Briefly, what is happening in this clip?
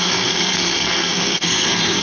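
Handheld angle grinder with a thin cutoff wheel, running steadily as it cuts through the welds holding a rusted steel panel, with a constant high whine over the grinding noise.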